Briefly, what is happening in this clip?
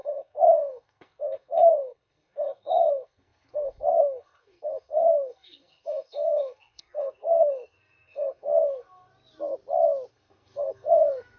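Spotted dove cooing.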